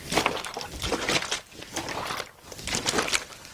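A large plastic bottle nearly full of water with a pile of salt in it, shaken hard several times: water sloshing and the thin plastic crinkling, to mix the salt into the water so it dissolves.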